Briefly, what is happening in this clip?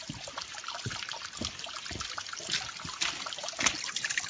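Water trickling and dripping down a wet rock face, fed by recent heavy rain, with scattered short knocks.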